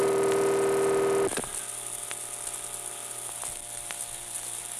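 Telephone ringback tone heard down the line: one steady, buzzy ring lasting about two seconds, then the quiet hum of the open phone line with a few faint clicks, and a click near the end as the call is picked up.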